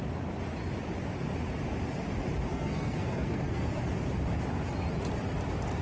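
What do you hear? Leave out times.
Steady wind rumble on the microphone with surf washing against a rocky shoreline.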